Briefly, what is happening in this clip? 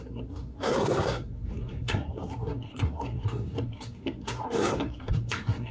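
Close-miked eating sounds of a person chewing and biting pieces of pork and rice taken by hand.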